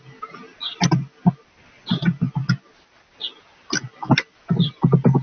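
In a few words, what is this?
clicking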